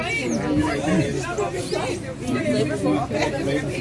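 Several people talking at once, a steady chatter of voices with no clear words and no other sound standing out.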